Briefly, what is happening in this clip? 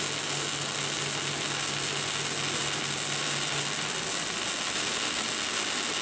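Arc welding a full-penetration butt weld on a 1220 mm diameter, 20.5 mm wall steel tube: a steady hiss.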